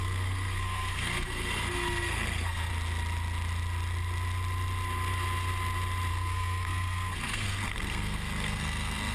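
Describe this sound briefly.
Motorcycle engine running under way, heard from an onboard camera with wind and road noise over it. The low engine note steps up and down as the bike changes speed.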